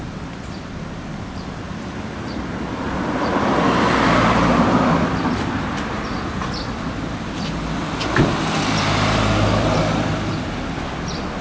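Kawasaki ZRX1200R's inline-four idling steadily through a Nojima racing exhaust with a low, even note. A passing vehicle swells and fades about four seconds in. A sharp click a little after eight seconds is followed by a second, deeper swell.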